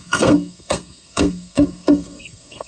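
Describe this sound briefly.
Hollow bamboo poles knocking and clattering as they are handled and fitted onto a bamboo frame, in a few clusters of sharp knocks.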